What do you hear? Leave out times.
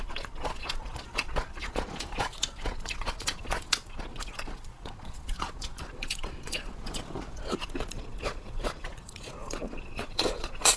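Close-miked eating of cold sesame-sauce mianpi noodles with shredded cucumber and carrot: wet chewing, crunching and noodles being slurped in, with dense mouth clicks throughout.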